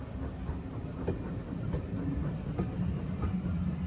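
Railway passenger carriages rolling slowly past close by: a steady low rumble of wheels on rail, with a few sharp clicks as the wheels cross rail joints.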